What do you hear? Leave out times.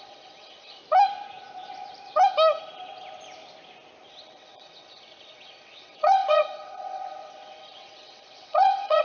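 Whooper swan calling.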